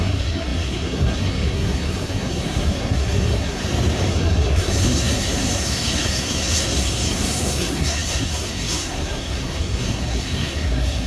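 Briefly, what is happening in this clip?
Canadian Pacific freight train of tank cars rolling past, its wheels on the rails making a steady low rumble.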